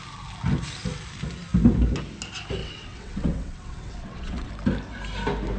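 Water dripping and splashing back into a wok as blanched greens are lifted out with a wire spider strainer. It comes with several short knocks of utensils against the pans, about one a second.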